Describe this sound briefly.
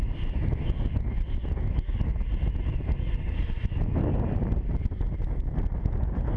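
Wind buffeting the microphone of a camera riding along on a flying fox: a loud, steady low rumble from moving fast through the air.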